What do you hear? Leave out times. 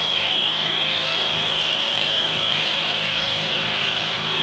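Craftsman lawn tractor's 18 hp Briggs & Stratton engine running steadily while the rear tires spin in mud.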